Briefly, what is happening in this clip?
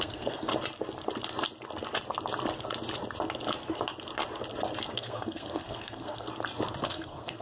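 A wooden spoon stirring thick, simmering rice pudding in a metal pot: wet stirring with many small irregular ticks.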